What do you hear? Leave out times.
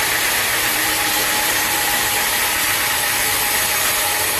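Band sawmill running steadily, its band blade cutting lengthwise through a teak log.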